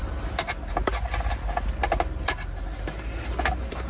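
A hand tool working a Torx screw on a car seat module's metal bracket: a few irregular sharp clicks and taps, over a low steady rumble.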